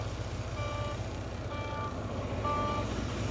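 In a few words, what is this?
truck warning chime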